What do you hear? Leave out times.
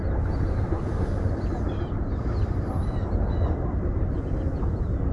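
Outdoor ambience: a steady low rumble with small birds chirping here and there at high pitch.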